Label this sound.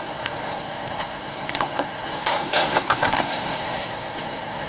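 clicks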